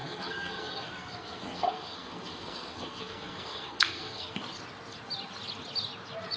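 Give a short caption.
Birds chirping and calling, faint and scattered, with a few sharp knocks now and then.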